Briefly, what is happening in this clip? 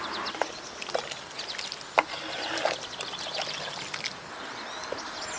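Outdoor rural ambience with small birds chirping in short, rapid trills over a steady background hiss.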